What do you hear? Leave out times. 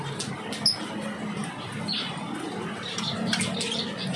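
Small aviary finches chirping, many short high peeps scattered throughout, over the steady hiss of heavy rain.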